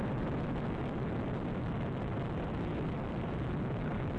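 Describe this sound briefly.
Onboard audio from a small FPV aircraft in flight: a loud, steady rush of motor, propeller and wind noise, with a thin high whine that steps up and down in pitch a few times.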